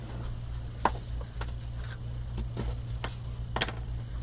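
A handful of light clicks and taps as small painted wooden craft cutouts and a glue bottle are handled and set down on a paper-covered counter, over a steady low hum.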